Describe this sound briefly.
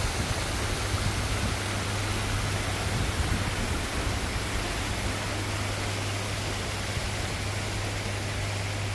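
Steady rushing and splashing of running water.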